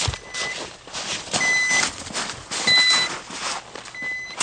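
PIEPS avalanche transceiver beeping on receive as it picks up a buried transmitter's signal. Four short, high beeps come about every second and a quarter, with rough rustling noise between them.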